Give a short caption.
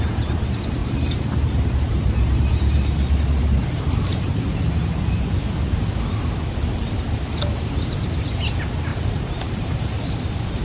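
Late-summer insect chorus of crickets, a steady high-pitched trill, over a low rumble.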